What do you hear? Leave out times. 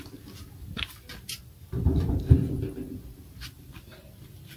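Handling noise while working on a bicycle: scattered clicks and knocks, with clothing rubbing close to the microphone.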